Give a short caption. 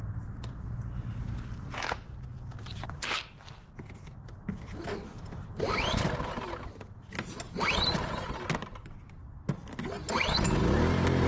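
Plugs and adapters clicking and knocking as they are fitted into a generator's outlet panel.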